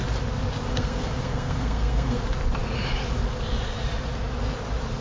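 A colony of Italian honey bees buzzing around an opened hive box: a steady, even hum.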